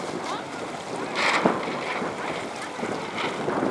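Wind buffeting the microphone over small waves lapping on open lake water, with a brief louder rush about one and a half seconds in.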